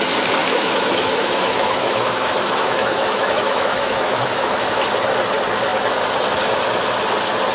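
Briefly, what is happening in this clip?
Water falling as a curtain of thin streams from a round Corten steel fountain ring into the pond below: a steady splashing patter, with a faint steady hum underneath.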